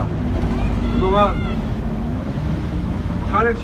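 A steady low outdoor rumble, with short bits of a man's voice carried over public-address loudspeakers: a brief phrase about a second in and speech starting again near the end.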